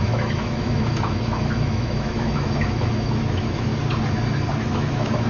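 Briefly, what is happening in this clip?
Rice-cake (garaetteok) extruder running with a steady low hum as it pushes out long sticks of rice-cake dough.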